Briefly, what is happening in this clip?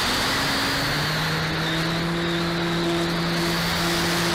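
Electric RC P-51D Mustang model's 1160kv brushless motor and propeller, heard from on board, running hard with heavy wind rush as it flies fast and low.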